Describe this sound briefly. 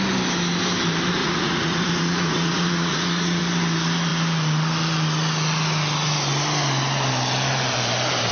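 Super Farm pulling tractor's turbocharged diesel engine running at full power while pulling the weight sled. It is loud and steady, and its pitch sinks slowly as the engine labours under the sled's growing load.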